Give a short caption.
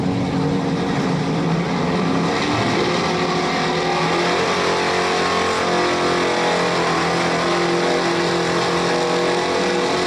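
Square-body Chevrolet pickup's engine at full throttle pulling a truck-pulling sled.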